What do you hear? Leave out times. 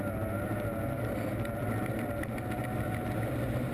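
Formula 1 racing powerboat's outboard engine running hard at sustained high revs, heard on board, its pitch wavering slightly as it runs.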